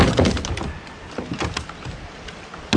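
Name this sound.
kayak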